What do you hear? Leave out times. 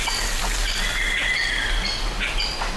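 Tropical rainforest ambience: insects buzzing steadily at a high pitch, with scattered bird chirps and calls.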